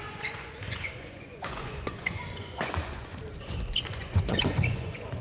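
Badminton rally: a shuttlecock struck back and forth by rackets in sharp, short cracks, with players' shoes squeaking and stepping on the court floor. The hits start about one and a half seconds in and come fastest near the end.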